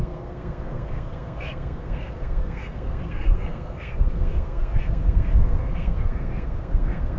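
Ducks quacking, a run of about a dozen short calls roughly two a second, over a steady low rumble.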